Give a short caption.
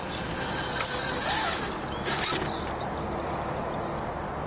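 Axial Honcho RC crawler's 35-turn brushed electric motor and gears whining steadily at low crawling speed over rock, heard in several short clips with abrupt changes between them.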